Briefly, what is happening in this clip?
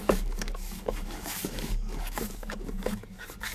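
Cardboard shipping case being handled and opened: flaps scraping and rustling, with several light knocks and taps.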